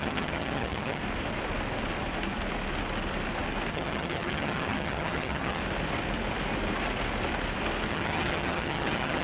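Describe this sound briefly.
Steady hiss of a car driving on a wet road in the rain.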